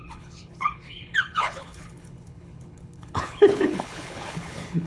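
A dog whines a few times, then about three and a half seconds in a small dog jumps into a swimming pool with a loud splash, followed by a second or so of churning water.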